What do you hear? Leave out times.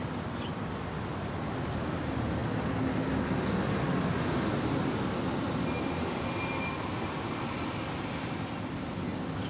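Road traffic from combustion-engine cars, taxis and a bus passing through a city junction: a continuous mix of engine and tyre noise.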